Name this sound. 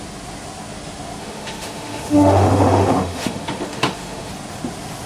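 chair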